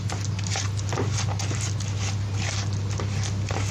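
A plastic rice paddle stirring and scraping a wet, gritty mash of soaked fish pellets and raw egg in a plastic bowl, in irregular soft squishing scrapes. A steady low hum runs underneath.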